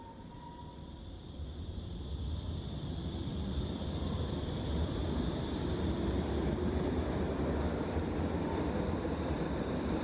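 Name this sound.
light rail train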